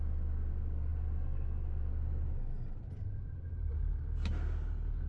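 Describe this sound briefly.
Service truck's engine running with a steady low drone, heard from inside the cab while driving on a gravel road.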